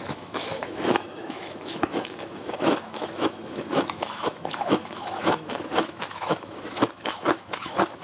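Close-miked eating: wet chewing and mouth sounds of a large mouthful, with wooden chopsticks clicking and scraping against the bowl in many short, sharp ticks.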